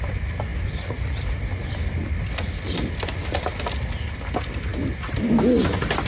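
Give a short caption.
American Show Racer pigeons cooing.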